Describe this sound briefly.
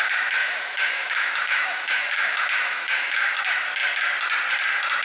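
Black-billed capercaillie display calls.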